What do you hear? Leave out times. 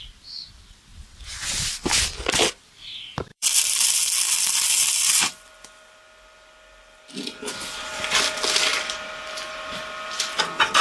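Metal clinking and tapping on steel at a workbench.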